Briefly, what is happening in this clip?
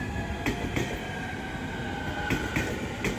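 E231/E233-series electric commuter train pulling away from a station platform: its inverter-driven traction motors whine in gliding tones as it accelerates. The wheels click over the rail joints, the beats coming faster as the train gathers speed.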